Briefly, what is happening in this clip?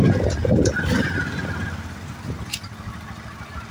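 Small motorcycle engine running at low speed with a steady throb while the bike rides along a rough dirt track.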